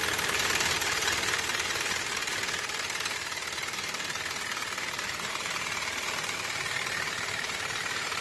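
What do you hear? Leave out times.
Isuzu 4HK1 four-cylinder turbodiesel idling steadily in an open engine bay.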